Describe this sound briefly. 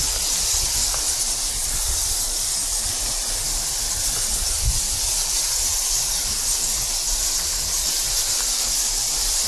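A steady high hiss, with wind rumbling on the microphone and a few soft bumps from the camera being carried over rocks.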